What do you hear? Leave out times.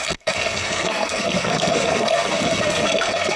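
Underwater bubbling and rushing from a scuba diver's breathing through the regulator.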